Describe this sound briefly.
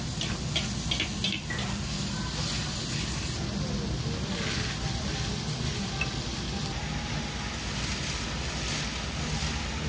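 Cabbage and meat stir-frying in a large wok: steady sizzling, with short clinks and scrapes of the cook's utensil against the pan now and then.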